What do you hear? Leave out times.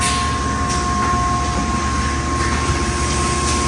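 Industrial plastics-processing machine running: a steady mechanical hum with a constant high whine, and a few short hisses.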